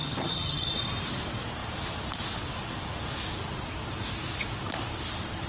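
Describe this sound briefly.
Tennis balls being tapped and bounced on a hard court.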